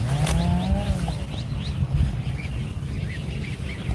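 Small birds chirping rapidly over and over. About half a second in there is a click and one short, drawn-out voice-like call.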